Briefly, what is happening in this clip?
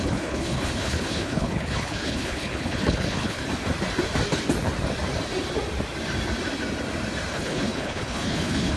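Freight train of tank cars and hoppers rolling past, its wheels clicking and clacking steadily on the rails.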